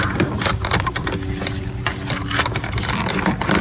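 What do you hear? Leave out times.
Scattered plastic clicks, snaps and rattles as a car's power window master switch panel is prised out of the door armrest trim and its wiring connector is handled and unplugged. A low steady hum runs underneath.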